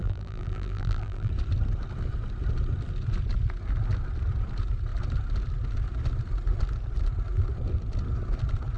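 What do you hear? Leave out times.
Mountain bike rolling over a gravel and stone double-track, tyres crackling on the loose stones, with heavy wind buffeting on the helmet camera's microphone and a steady high whine running underneath.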